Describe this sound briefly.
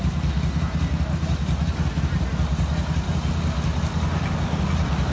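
Busy city street traffic heard through a phone microphone: cars passing under a steady low rumble.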